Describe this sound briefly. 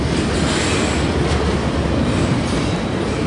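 Autorack freight cars rolling past on steel wheels.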